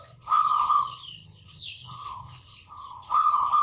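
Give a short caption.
Caged zebra dove (a local Javanese perkutut) singing.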